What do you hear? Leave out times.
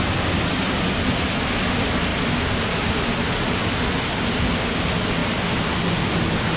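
Steady rush of a small waterfall heard up close from behind and beside the falling water, as it pours onto rock and into a shallow pool; an even, unbroken wash of water noise.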